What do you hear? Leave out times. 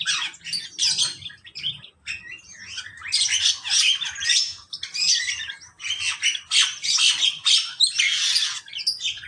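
Many birds of mixed species in one shared aviary calling at once: overlapping chirps, squawks and whistles with brief lulls.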